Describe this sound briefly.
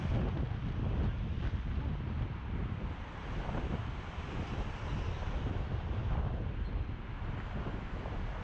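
Wind buffeting the microphone of a camera on a moving bicycle: a steady, gusting low rumble, with city traffic going by underneath.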